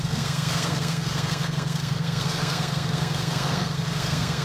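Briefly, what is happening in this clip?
Heavy wind-driven rain and gusting thunderstorm downdraft winds battering a car, a hiss that swells and eases with the gusts, over a steady low hum.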